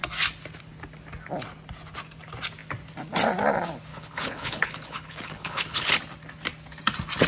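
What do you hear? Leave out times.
F1 mini goldendoodle puppies playing.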